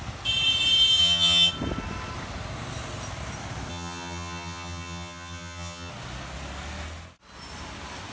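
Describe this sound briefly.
Yamaha R15 V3's single-cylinder engine running as the motorcycle is ridden off down the street and back, over a low traffic rumble.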